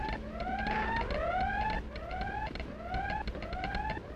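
A wailing siren sounding as an escape alarm from a mental hospital, heard as a run of repeated rising whoops that each cut off and start again.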